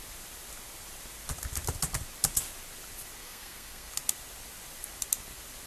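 Computer keyboard typing: a quick run of keystrokes about one and a half seconds in, then a few single key clicks. The sound drops out completely for a split second near the end.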